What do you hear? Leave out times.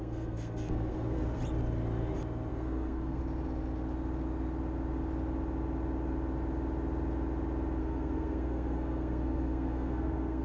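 Bobcat E35i mini excavator's diesel engine running steadily, heard from the cab.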